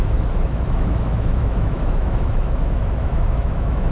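Steady low rumble inside a MAN TGX lorry's cab cruising on a wet motorway: engine and tyre noise with road spray and wind.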